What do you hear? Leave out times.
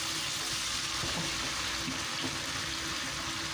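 Oil sizzling in a metal wok, with a spatula clicking and scraping against the pan.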